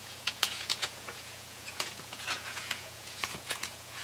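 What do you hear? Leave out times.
Paper pages of a spiral-bound journal turned and smoothed flat by hand: a string of irregular soft paper rustles and swishes.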